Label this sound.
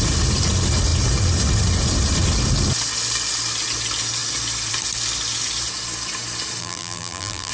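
frying pan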